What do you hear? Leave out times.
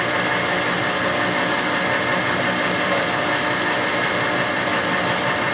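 Milling machine slot-cutting extruded aluminium with a 3/4-inch four-flute end mill: the spindle runs and the cutter chews steadily through the metal. It is a constant machine sound with several held tones and no change in level.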